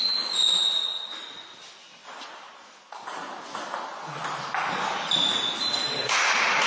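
Table tennis rally: the ball clicking back and forth off the bats and table. A louder burst of noise comes in near the end.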